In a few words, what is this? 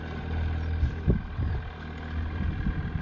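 machinery drone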